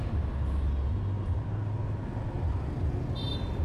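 Steady low rumble of a motorbike riding along a street: engine running with wind on the microphone. A short high-pitched tone sounds near the end.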